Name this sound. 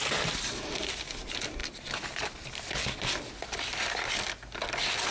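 plastic bag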